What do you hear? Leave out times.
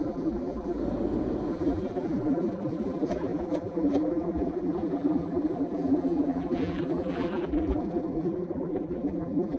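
Steady wind and road noise on a bicycle-mounted camera while riding.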